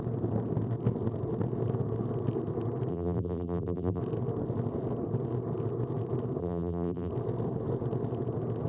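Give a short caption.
Steady rush of wind and tyre noise from riding a road bicycle at speed, picked up as rumble on a bike-mounted action camera's microphone, with a low steady hum underneath.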